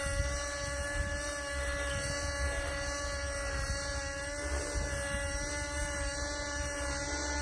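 Nitro RC helicopter's O.S. .55 glow engine with tuned pipe running at steady high speed in flight: an even, buzzing whine with many overtones, over a low, uneven rumble. Near the end it grows louder and rougher.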